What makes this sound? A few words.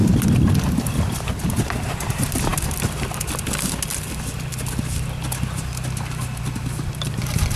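horse hooves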